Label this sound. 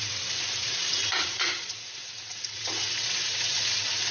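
frying pan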